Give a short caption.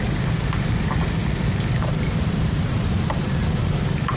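Outdoor background ambience: a steady low rumble with a continuous high-pitched hum, and scattered short faint chirps or ticks.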